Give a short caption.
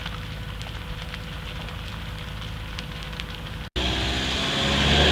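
A large building fire crackling with scattered small pops over a low steady hum.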